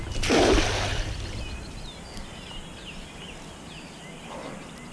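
A cast net splashing into the river about half a second in, a loud rushing burst that dies away over about a second. Birds chirp faintly afterwards.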